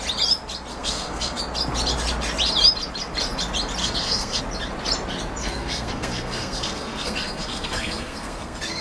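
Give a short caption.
Small caged songbirds chirping and twittering in quick, high notes.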